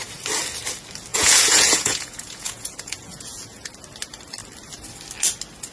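Plastic bubble-wrap film crinkling and rustling as a knife is unwrapped. The rustle is loudest for about a second near the start, followed by light handling ticks and one sharp click about five seconds in.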